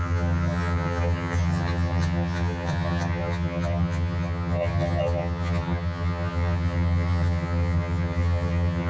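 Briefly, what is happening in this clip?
Scattered distant voices of players and spectators talking on an open field, over a steady low rumble.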